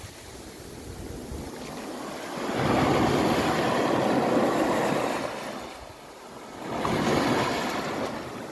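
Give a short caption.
Small waves breaking and washing up over a sandy beach.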